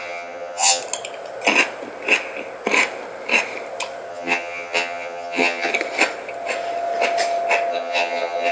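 Crisp crunching of raw cucumber being bitten and chewed: a sharp crunch about a second in, then a crunch roughly every half second or so that stops about six seconds in.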